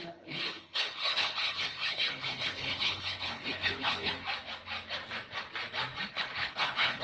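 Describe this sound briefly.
Hacksaw cutting through steel EMT conduit: a few slow, long strokes to start the cut.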